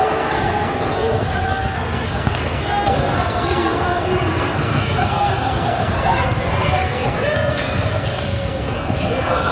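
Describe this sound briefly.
Basketball being dribbled on a hardwood gym floor during a game, the bounces ringing out in a large gym over the voices of players and spectators calling out.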